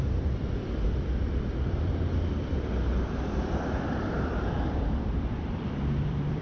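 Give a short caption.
A car driving, with steady low engine and road noise and a hiss that swells a few times over it.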